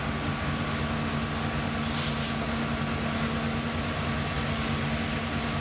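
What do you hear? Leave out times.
Massachusetts Central diesel locomotives rolling slowly past, engines running with a steady low hum.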